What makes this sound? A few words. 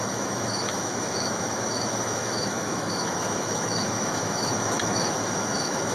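cricket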